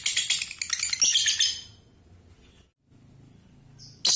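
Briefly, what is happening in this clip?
Lovebird ngekek.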